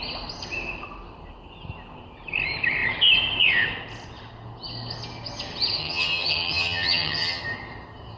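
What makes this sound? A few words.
bird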